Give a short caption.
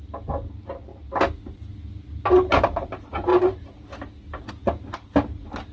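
Plastic and metal casing parts of a tabletop water dispenser being handled and fitted: scattered light clicks and taps.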